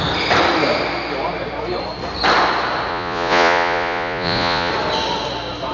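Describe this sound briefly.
A squash rally.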